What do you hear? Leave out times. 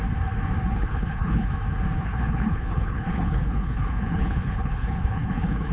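Wind rushing over a bike-mounted camera while a road bike rolls at speed on Roval Rapide CLX64 deep-section carbon wheels, with a steady hum of the tyres on asphalt.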